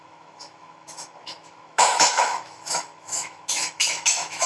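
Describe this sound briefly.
Vegetables cooking in a covered pan on a low gas flame, sputtering.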